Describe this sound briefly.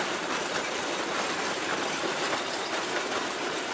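Narrow-gauge steam-hauled coal train rolling past, its wagon wheels clicking over the rail joints.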